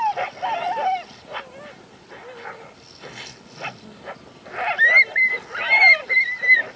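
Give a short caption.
A pack of Ethiopian wolves calling in a dense, overlapping chorus of high, wavering calls as it mobs and chases off a pair of honey badgers.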